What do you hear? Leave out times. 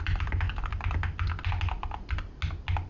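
Continuous fast typing on a Keychron K6 mechanical keyboard with Gateron switches.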